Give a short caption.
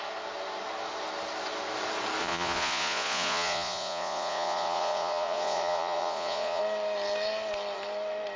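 Small Fiat rally car's engine running at high revs as the car approaches along the stage, its pitch wavering up and down.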